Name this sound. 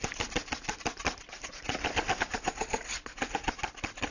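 spray bottle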